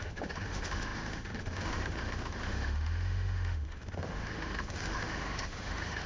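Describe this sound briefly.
Mercedes 190's OM601 four-cylinder diesel being started from cold at about −15 °C. Scattered clicks and handling noise come first.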